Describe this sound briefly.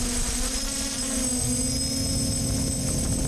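Motors and propellers of a small remote-controlled camera aircraft in flight: a steady hum over a dense rushing noise.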